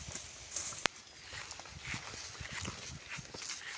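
Footsteps crunching and thudding unevenly on dry grass and leaf litter, with one sharp click about half a second in.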